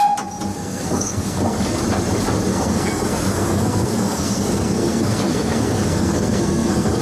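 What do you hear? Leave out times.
Running noise heard from the footplate of a GWR 57xx pannier tank steam locomotive on the move: a steady, loud clatter of the engine and wheels over the rail joints.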